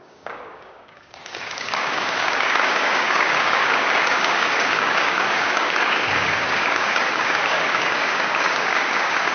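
Audience applause at the close of a performance: a few first claps, then swelling within about two seconds into steady applause that eases slightly near the end.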